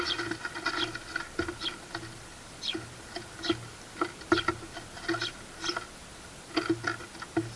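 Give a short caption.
House sparrows pecking and cracking sunflower seeds on a wooden platform feeder.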